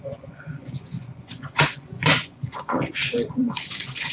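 Trading cards being handled over a glass counter: two sharp taps about two seconds in, then a second or so of rustling and sliding as cards are flipped through.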